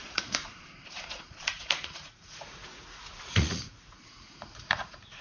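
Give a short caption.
Scattered clicks and knocks from a chainsaw being handled.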